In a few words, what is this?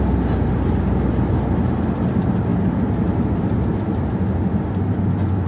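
car engine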